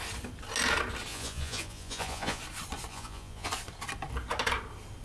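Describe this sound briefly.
Sheets of cardstock being shifted, folded and pressed flat by hand on a tabletop: soft rustling and scraping with scattered sharp taps and snaps of the card.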